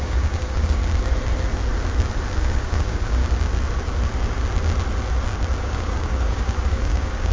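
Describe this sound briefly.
Steady low rumble of a tour coach cruising at motorway speed, heard inside the passenger cabin: engine and tyre noise with a faint steady hum.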